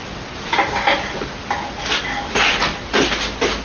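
Scattered light clicks and knocks at uneven intervals, the loudest a little after three seconds in.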